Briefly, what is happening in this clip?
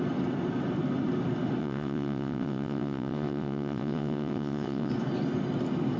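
Steady jet airliner cabin noise in flight, engines and rushing air heard from a window seat over the wing, as an even low rumble with a faint steady hum.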